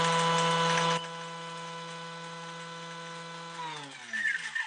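Thermomix motor running steadily, chopping lemon rind into zest. About a second in it drops much quieter, and near the end it winds down in pitch to a stop, followed by a few light rattles.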